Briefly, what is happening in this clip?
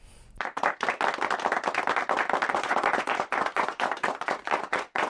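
Applause.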